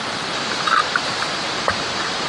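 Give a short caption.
Chopsticks and a wooden spatula clicking and scraping against a stainless steel bowl as food is stirred by hand, in scattered sharp clinks. Under them runs a steady rushing hiss.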